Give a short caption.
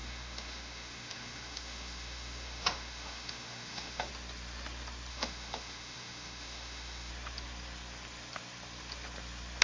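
Steady hiss and low hum of an old film soundtrack, with scattered crackles and pops, about a dozen of them sharp and loud.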